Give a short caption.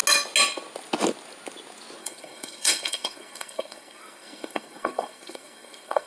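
Fork and dish clinking during a meal.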